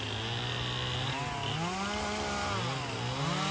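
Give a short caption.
Gas chainsaws limbing a felled cedar, revving up and falling back over and over as branches are cut, with stretches held at steady high revs in the cut.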